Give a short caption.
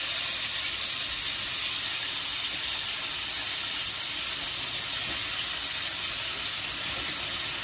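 Chicken pieces frying in hot oil in a skillet, a steady sizzle that slowly dies down as the pan cools.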